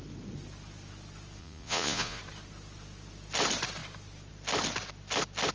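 Revolver gunshots, sharp cracks each with a short echo: single shots about two seconds in and three and a half seconds in, then a quick run of shots close together near the end.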